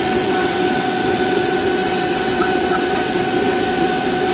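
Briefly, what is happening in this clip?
Fieldpiece VP85 vacuum pump running steadily with an even hum, pulling a deep vacuum on an empty refrigerant recovery tank through two hoses.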